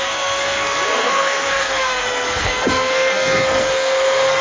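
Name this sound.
chisel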